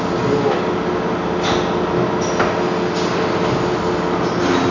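Steady mechanical drone of processing-room machinery, holding several even tones, with a few short sharp noises over it.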